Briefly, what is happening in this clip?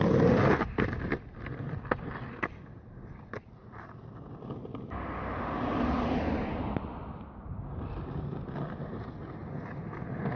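Skateboard wheels rolling on asphalt. The rumble swells and fades several times as the board passes close, with sharp clacks of the board hitting the ground and the curb.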